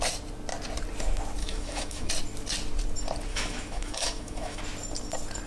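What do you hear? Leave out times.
Fillet knife sliding along a striped bass's rib cage on a wooden cutting board: irregular short scraping strokes as the blade rides over the rib bones.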